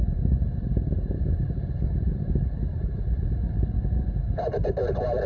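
Distant Falcon 9 first stage, its nine Merlin engines burning in ascent: a loud, steady low rumble with crackling all through. About four and a half seconds in, a brief rasping burst sounds over it.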